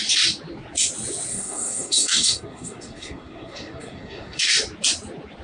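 Shards of a cracked LCD cover window scraped and pried out of a Canon 400D's plastic rear housing with tweezers: a run of short, crisp scratching crackles, with a longer steady hiss about half a second in.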